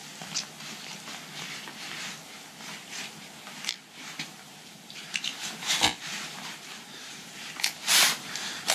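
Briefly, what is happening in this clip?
Hands handling nylon webbing straps and duct tape while repairing a torn backpack hip belt: rustling and scraping, with several short, noisy rips as tape is pulled off the roll.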